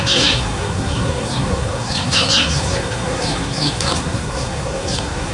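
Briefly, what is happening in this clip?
House sparrows chirping: short, sharp chirps coming in scattered clusters.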